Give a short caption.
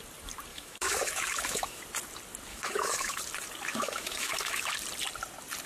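Hands and bare feet splashing and squelching in shallow muddy water and soft mud as a man gropes for fish, in irregular sloshes and drips.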